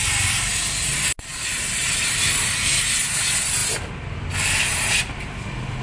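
Aerosol cleaner hissing out through its thin extension straw as it is sprayed to wash seeped engine oil off the engine block: one long burst of about four seconds, then a short burst of under a second, then it stops. A single click near the end.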